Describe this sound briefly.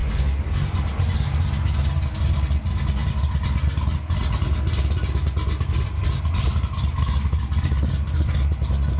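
Ford Mustang SVT Cobra R's V8 engine idling steadily, with a deep, even rumble.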